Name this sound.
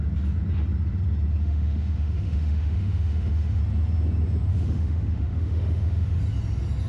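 train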